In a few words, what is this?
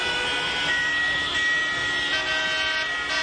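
car horn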